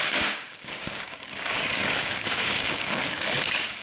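Clear plastic packaging bag crinkling and rustling as it is pulled open around a folded horse rain rug, in uneven bursts, the loudest near the end.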